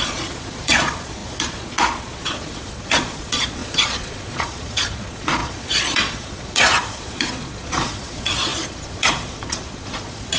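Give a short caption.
Metal spoon stirring noodles, green peas and carrots in a frying pan, scraping and clicking against the pan irregularly.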